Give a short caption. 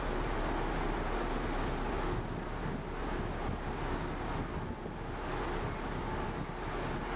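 Wind rushing over the microphone on the open deck of the Stena Superfast VIII ferry under way, over a steady hum from the ship's machinery.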